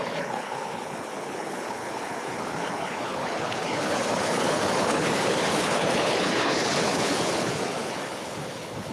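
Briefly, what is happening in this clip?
Ocean surf breaking on the shore.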